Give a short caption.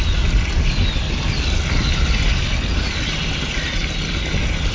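Steady low rumble of wind and water around an anchored fishing boat, with short high chirps coming and going throughout.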